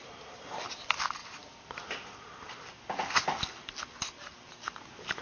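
Scattered light clicks and knocks from handling two laptops as their lids are opened and they are switched on, in irregular clusters.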